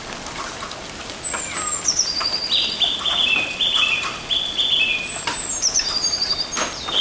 Nad Závěrkou, Praha, Czechia - Morning Rain and Birds from my Window
A dawn recording of birds and rain from my window overlooking a wooded park. The park is home to many doves, jays, magpies and numerous kinds of little birds I don’t know the names of.
Praha, Česká republika, 20 March 2020, 06:45